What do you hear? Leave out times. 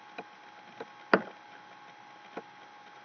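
Irregular light clicks and taps, about a dozen, of a stylus writing on a pen tablet.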